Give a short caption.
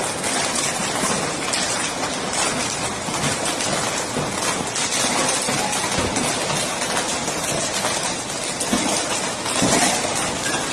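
Hailstones pelting down hard, a dense, steady clatter of countless small impacts.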